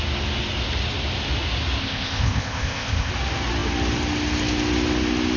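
Steady rain falling on the platform and track. About three seconds in, the approaching WAP-7 electric locomotive's horn starts a long, steady multi-tone blast.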